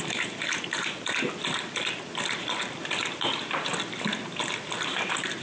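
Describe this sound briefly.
A cat biting and chewing on a thong sandal: faint, quick, irregular clicks and smacks.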